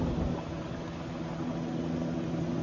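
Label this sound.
motorboat engine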